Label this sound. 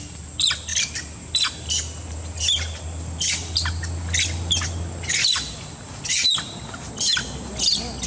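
monkey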